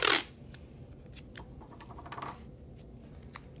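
Masking tape pulled and torn off its roll in one short, loud rasp about the first half second in. This is followed by quieter rustles and light taps of tape and cardboard being handled and pressed together.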